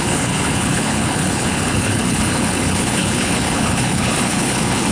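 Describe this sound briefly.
Steady hum of an engine running at a constant low speed, with no change in pitch.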